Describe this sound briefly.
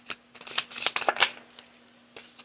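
A deck of tarot cards being shuffled by hand.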